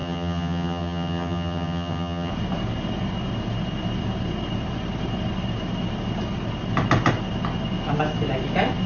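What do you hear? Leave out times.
Utensils clattering against stainless steel saucepans in several short bursts, over a steady appliance hum with a thin high whine.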